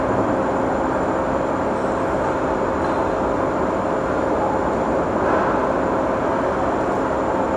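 Steady din of machinery running in a large machine-shop hall, with one constant hum over an even mechanical rumble.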